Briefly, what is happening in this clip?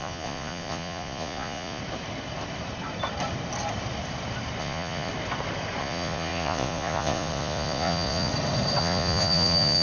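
First-generation diesel multiple unit running slowly into a platform, its rumble growing louder, with a high squeal from the wheels or brakes as it slows.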